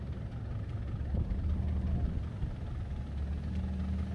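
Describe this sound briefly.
A vehicle engine idling nearby: a steady low rumble.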